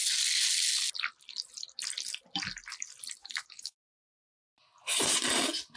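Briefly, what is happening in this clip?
Hot oil poured over chili powder, minced garlic and sesame seeds on a bowl of noodles, sizzling in several separate bursts of hiss with silent gaps between.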